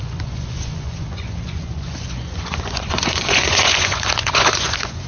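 Plastic packaging crinkling as it is handled, starting about three seconds in and lasting about two seconds.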